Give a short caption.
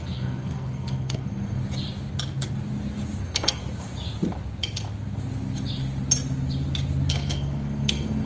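A steel spanner clinking and clicking against the bolts on a truck differential carrier's drive-pinion housing as the bolts are tightened.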